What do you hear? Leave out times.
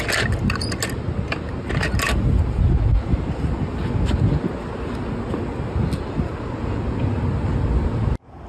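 Die-cast toy cars clinking and clattering against each other and a plastic bowl as a hand sifts through them.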